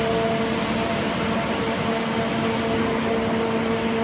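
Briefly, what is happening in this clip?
Pet food processing line machinery running: a steady, even drone with a constant hum.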